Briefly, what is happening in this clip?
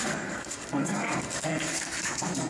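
Two Australian shepherds growling in short, rough, irregular bouts as they wrestle each other.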